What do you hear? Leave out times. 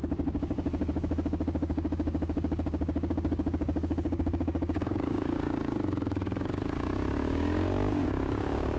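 Kawasaki KLR 650's single-cylinder four-stroke engine running, loud and close to the microphone, while the bike is ridden. Its note rises and falls a few times as the throttle opens and closes.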